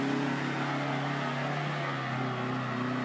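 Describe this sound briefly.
Off-road 4x4 engine running steadily.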